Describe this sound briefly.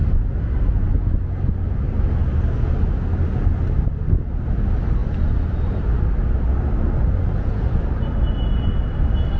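Steady city street traffic: passing cars and other vehicles making a continuous low rumble.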